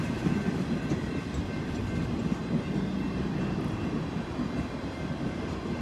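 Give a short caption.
Freight cars of a long manifest train rolling past close by.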